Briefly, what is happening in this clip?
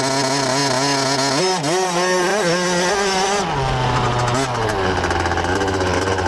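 Motocross bike engine heard from on board, running hard on the track: its pitch climbs and falls several times as the throttle is opened and closed.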